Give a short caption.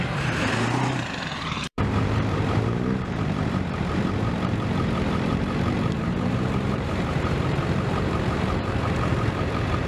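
Diesel pickup trucks revving and pulling away hard, the engine note climbing in several rising pulls.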